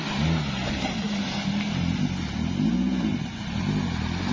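Modified Daihatsu Taruna 4x4's engine revving up and down repeatedly as the SUV drives through a muddy puddle.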